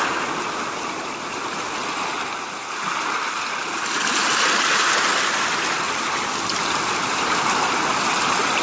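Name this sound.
waves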